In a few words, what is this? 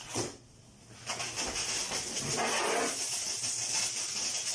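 gas spray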